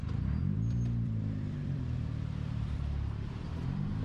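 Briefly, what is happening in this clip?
Street traffic.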